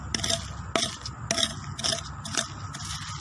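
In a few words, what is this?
digging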